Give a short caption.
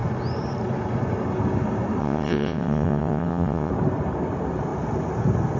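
Distant Boeing 737-800 jet airliner on final approach, its CFM56 turbofans a steady low rumble.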